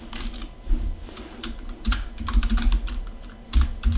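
Typing on a computer keyboard: irregular key clicks, a few at a time, coming more often in the second half.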